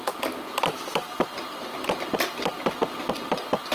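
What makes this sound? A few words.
toy train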